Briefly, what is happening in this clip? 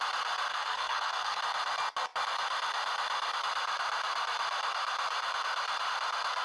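P-SB7 spirit box sweeping through radio stations, heard through an external speaker.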